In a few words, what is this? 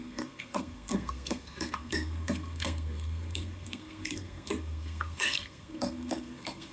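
fork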